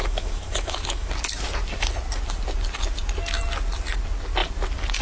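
Close-miked chewing and biting of soft bread buns with a filling: a run of short, sharp wet mouth clicks, with a fresh bite near the end. A steady low hum runs underneath.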